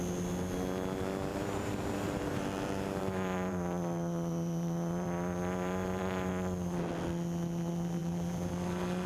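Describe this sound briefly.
Electric motor and propeller of a Super Cub LP radio-controlled model airplane, heard from the camera on board: a steady drone with a thin high whine.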